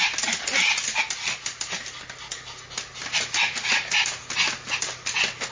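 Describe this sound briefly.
Excited Pomeranian panting and scrabbling with dense rapid clicks as it spins around its playpen.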